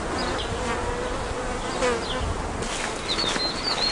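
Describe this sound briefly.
A bee buzzing in a steady, wavering hum through most of the stretch.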